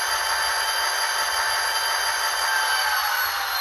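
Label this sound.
model train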